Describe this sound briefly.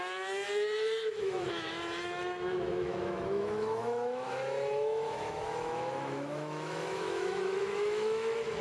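Ferrari sports cars accelerating hard away one after another, the engines revving up through the gears: the pitch climbs again and again and drops sharply at each upshift.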